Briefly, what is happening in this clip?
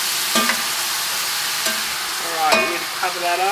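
Painted crayfish frying in black bean paste in a pan, sizzling steadily as it is stirred.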